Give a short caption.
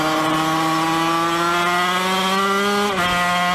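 Yamaha TZ250 two-stroke twin racing engine on the track.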